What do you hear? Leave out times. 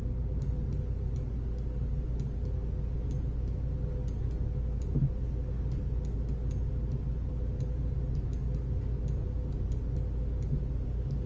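A clock ticking steadily over a steady low electrical hum.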